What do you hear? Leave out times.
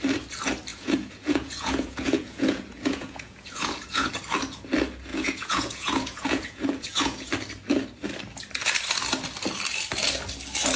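Thin, clear ice being bitten and chewed.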